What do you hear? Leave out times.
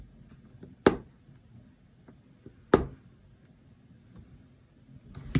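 Punch needle being pushed through stretched fabric, each stroke a sharp click or pop.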